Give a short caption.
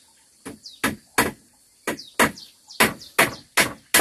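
Hammer blows on bamboo: a few scattered knocks.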